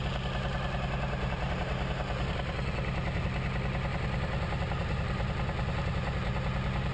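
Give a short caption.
2014 Suzuki V-Strom DL1000's V-twin engine idling steadily, heard close to the engine, with the knock the owner is recording it for.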